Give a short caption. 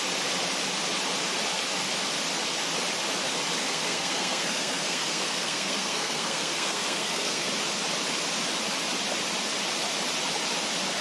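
Large waterfall pouring steadily, a dense, even rush of falling water.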